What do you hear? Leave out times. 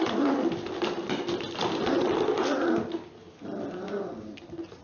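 Soft Coated Wheaten Terrier puppy growling in play.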